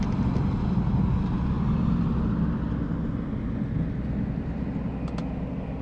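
Boat motor running with a steady low rumble that fades slowly, with a few light clicks over it.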